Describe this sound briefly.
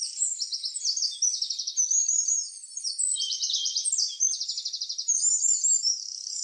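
A dense chorus of small birds chirping and trilling, with many overlapping rapid high calls going on without a break.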